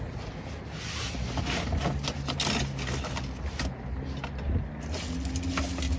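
Hands handling a small plastic worm box and fishing tackle: scattered light clicks and rustles over a steady low rumble and faint hum.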